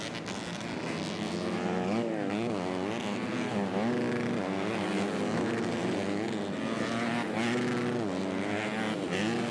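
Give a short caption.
Modified 110cc underbone racing motorcycle engines revving hard, their pitch rising and falling again and again as the bikes accelerate and back off.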